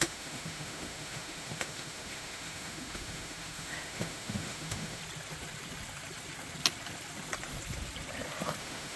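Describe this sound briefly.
Steady rush of running water from a small stream, with a few sharp clicks of trekking poles and boots on rocky ground.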